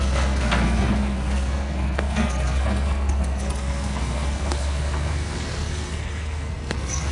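Mini bulldozer's diesel engine running steadily under load, with a few sharp clanks and scrapes from the machine at work.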